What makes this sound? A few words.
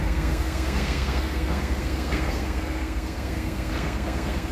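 ambient noise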